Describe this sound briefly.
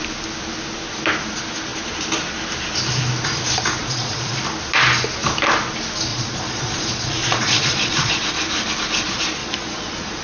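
Crayon rubbing on paper in scratchy strokes.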